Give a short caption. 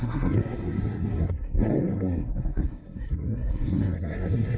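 Riders on a Slingshot reverse-bungee ride screaming and laughing, with wind rushing over the microphone as the capsule swings.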